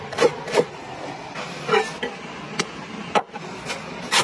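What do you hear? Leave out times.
Cleaver chopping on a thick wooden cutting board.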